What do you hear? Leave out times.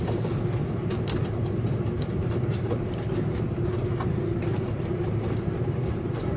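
Front-loading washing machines tumbling a wash load: a steady low motor hum and drum rumble, with occasional short swishes and clicks as the wet laundry turns in the drums.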